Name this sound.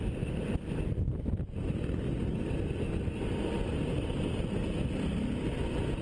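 motorcycle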